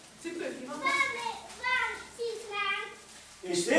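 Young children's voices, talking and calling out in short phrases.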